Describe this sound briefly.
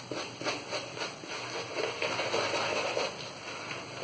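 Stirling 26mm Finest Badger shaving brush working lather over a stubbly face in circular strokes.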